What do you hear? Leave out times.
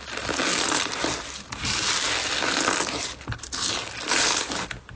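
Bubbly orange slime being squeezed and kneaded by hand in a plastic bowl.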